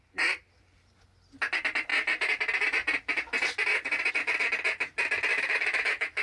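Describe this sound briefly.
Duck call blown by a hunter, imitating a mallard hen: a quick run of about eleven loud quacks, a short pause, a slower run of about ten.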